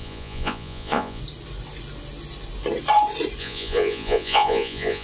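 Steel spoon stirring and scraping spice masala in an aluminium pressure cooker: two sharp clicks about a second in, then from about three seconds a run of metallic clinks and scrapes against the pot.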